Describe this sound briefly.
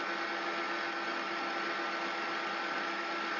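Milling machine running steadily, its cutter milling a slot in 3 mm aluminium plate: an even machine hum with a high whine.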